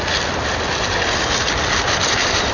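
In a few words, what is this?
plastic bag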